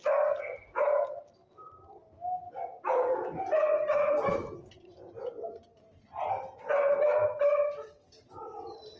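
Dog barking in bursts: two single barks, then longer runs of barks about three seconds in and again about seven seconds in.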